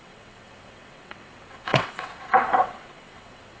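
A single sharp click about halfway through, then a softer clink half a second later: small metal fishing tackle being handled as a snap link is clipped onto a lure.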